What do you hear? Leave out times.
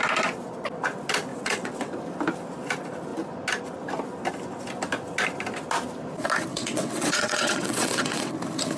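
Irregular clicks, knocks and clinks of packaged food, bottles and clear plastic fridge bins being set down and slid into place in a refrigerator.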